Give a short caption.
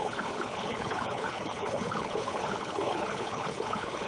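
Water pouring from a bamboo spout into a stone basin.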